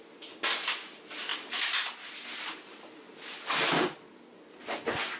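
Ultralight umbrella being folded shut and put away: several bursts of fabric rustling and frame clatter, the loudest about three and a half seconds in. Near the end comes a short bout of handling of gear on a table.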